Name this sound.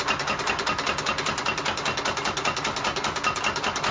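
power hammer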